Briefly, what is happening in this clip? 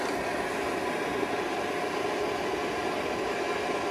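Handheld gas torch flame burning steadily on an oxygen sensor's tip, heating the sensor to operating temperature so it reads despite its failed heater circuit.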